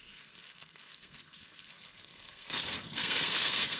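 Clear plastic bag rustling and crinkling as it is handled and pulled open. It is faint at first, then loud crinkling starts almost three seconds in.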